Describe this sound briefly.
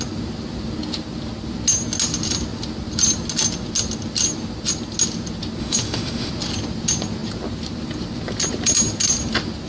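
Scattered sharp metallic clicks and clinks, some ringing briefly, as steel parts of a centrifugal pump's mechanical seal assembly are handled and fitted into place by hand.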